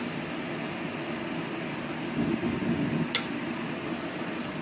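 A metal ladle clinking against the dishes twice, once at the start and once about three seconds in, as thick curry is spooned from the pot onto a ceramic plate, over a steady background hum.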